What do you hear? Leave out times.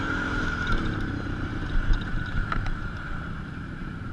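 Side-by-side UTV engine running on a rough off-road trail, its revs rising and falling several times, over a steady high whine. Occasional sharp thumps are heard.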